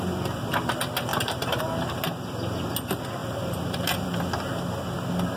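Irregular light clicks and taps from hands working a swapped-in LS V8's intake manifold and its hardware into place: a quick cluster about half a second in and one more sharp click near the middle, over a steady low hum.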